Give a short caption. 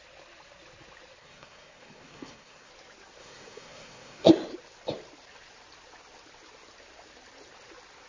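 A small waterfall trickling steadily into a rocky stream pool.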